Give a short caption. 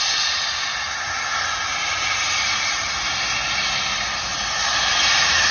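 Steam locomotive venting steam.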